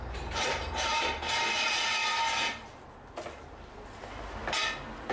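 Steel jack stand being dragged out from under a car across the garage floor: a harsh metal scrape lasting about two seconds, then two short metal clanks near the end.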